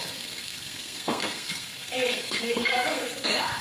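Food sizzling on a tabletop grill pan, with chopsticks clicking and scraping against the pan and food several times in the second half.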